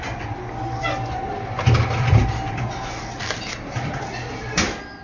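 Rice cracker puffing machine (ppeongtwigi press) running with a steady hum, giving a loud low burst about halfway through as the heated mold pops a rice disc, then a sharp crack near the end.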